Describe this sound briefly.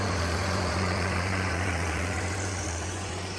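International Harvester 5088 tractor's diesel engine running steadily under load while pulling a five-bottom moldboard plow, a constant low drone.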